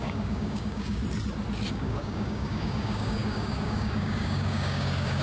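Road traffic with a motor vehicle engine running at low revs, a steady low throb. A deeper engine hum grows about four seconds in as another vehicle comes closer.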